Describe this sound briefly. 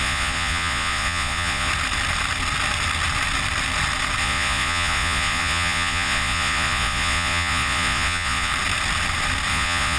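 SUV driving over packed snow, heard through a camera mounted outside on the body: a steady rush of wind on the microphone and tyre noise, with the engine running beneath.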